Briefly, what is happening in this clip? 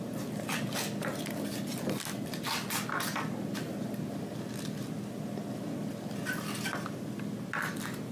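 Foil wrapper being peeled off a Kinder Surprise chocolate egg by small hands: scattered crinkles and rustles, coming in two bunches.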